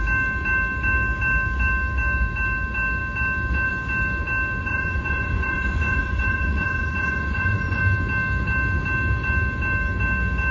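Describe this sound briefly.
Freight cars of a mixed train, boxcars and tank cars, rolling past: a steady low rumble of wheels on rail, with steady high ringing tones running over it.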